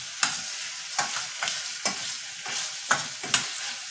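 Shrimp shells frying with onion and garlic in butter and olive oil in a stainless steel saucepan, with a steady sizzle. A spoon stirring them clacks and scrapes against the pan at irregular moments, several times a second or so.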